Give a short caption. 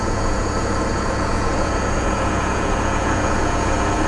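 Steady hum and hiss of an induction cooker running flat out under a saucepan of water coming up to the boil, with several steady tones over an even rushing noise.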